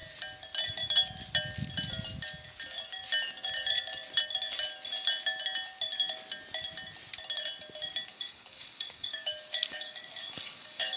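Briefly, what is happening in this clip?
Bells on grazing cattle clanking unevenly as the cows move and feed, a busy patter of metallic clinks over ringing bell tones.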